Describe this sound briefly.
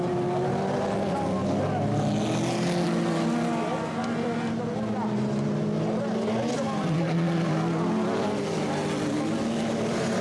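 A pack of stock-bodied autocross cars racing on a dirt track, several engines overlapping and revving up and down in pitch as the drivers accelerate and lift through the corners.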